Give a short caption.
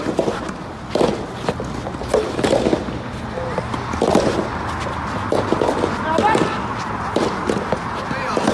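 Rackets hitting rubber soft-tennis balls in rallies: a run of sharp pops, irregular and sometimes overlapping, coming from players on several courts at once.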